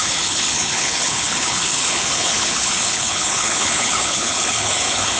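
Steady, even hiss of a newly fitted Ideal Vogue gas combi boiler running, its fan and burner firing.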